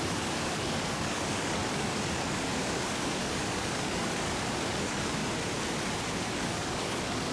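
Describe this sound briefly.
The Gastein waterfall in Bad Gastein: a loud, steady rush of falling water.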